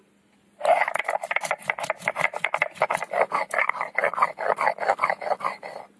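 Whole garam masala spices, cardamom and cinnamon, being crushed on a sil, a flat grinding stone, with a stone nora: a fast rhythmic rasping of stone on stone, several strokes a second. The grinding starts about a second in and stops abruptly about six seconds in.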